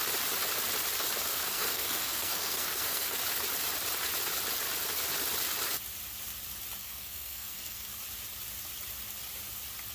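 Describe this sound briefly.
Sleet falling in a steady hiss of ice pellets.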